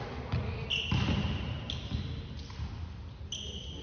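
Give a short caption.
A volleyball being struck during a rally in a gym: three sharp smacks that echo around the hall.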